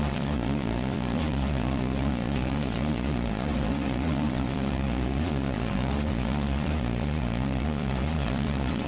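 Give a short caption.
Tractor engine running steadily under load while pulling a multi-furrow reversible plough through stubble.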